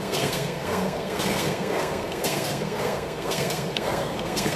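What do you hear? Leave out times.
High-speed paper straw making machine running.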